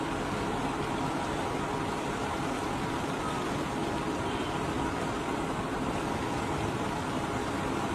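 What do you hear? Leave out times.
Chicken and tomatoes sizzling and bubbling in liquid in a large karahi, a steady hiss.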